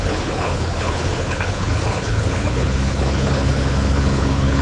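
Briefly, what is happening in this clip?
Small boat engine running steadily at low revs, a constant low hum.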